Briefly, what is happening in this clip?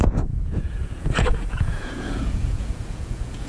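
Handling noise.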